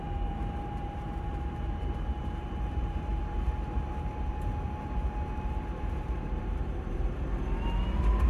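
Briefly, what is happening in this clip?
Hyper 9 electric drive motor and gearbox of an electric-converted 1969 Lotus Europa whining under way, heard from inside the cabin over low road rumble.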